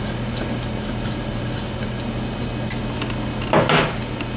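Glass salt shaker being shaken over a pan of water, giving a run of faint light ticks. It is then set down on the stovetop with one sharper clack near the end.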